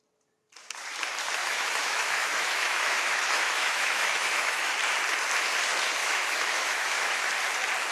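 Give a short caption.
Audience applauding.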